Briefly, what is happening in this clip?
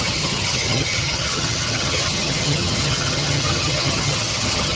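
Cordless battery-powered saw running steadily, cutting across the steel wires of a roll of welded grid-wire fencing.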